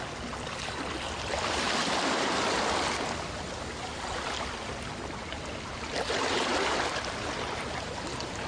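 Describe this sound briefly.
Sea waves breaking and washing up the shore.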